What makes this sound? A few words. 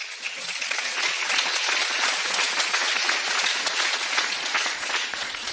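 applause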